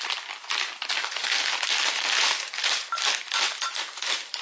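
Plastic bag of blueberries crinkling and rustling in the hands as it is opened and tipped to pour berries into a bowl, with irregular crackles throughout.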